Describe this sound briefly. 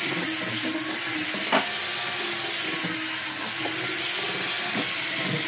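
Handheld angle grinder with a sanding disc running against a wooden lattice panel: a steady motor hum over a rasping hiss of abrasive on wood.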